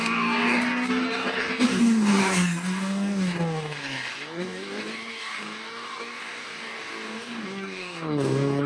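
Small hatchback's engine revving hard on a tarmac competition course, its pitch dropping sharply a few times and climbing again as it accelerates between the turns. Tyres squeal briefly at the start.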